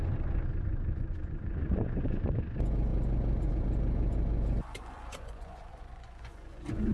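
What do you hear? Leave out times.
Land Rover Defender running along a rough dirt track, engine and road noise steady with knocks and rattles.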